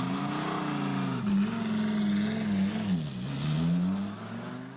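Car engine revving, its pitch climbing and dropping several times as the car pulls away, fading out near the end.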